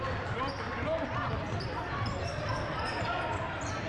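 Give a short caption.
Basketball dribbled on a hardwood gym court, with a few short high sneaker squeaks and indistinct voices of players and spectators echoing in the large hall.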